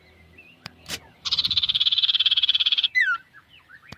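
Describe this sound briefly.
Common iora (cipoh) giving four long, harsh rattling churrs, each ending in a short whistled slur, with sharp clicks between them; after the fourth only scattered clicks and faint notes remain.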